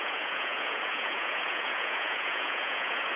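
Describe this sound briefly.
Steady hiss of static on an open air-to-ground radio channel.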